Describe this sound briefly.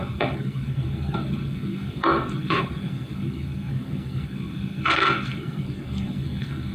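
Metal spatula knocking and scraping against a wok while scooping out coconut-milk curry.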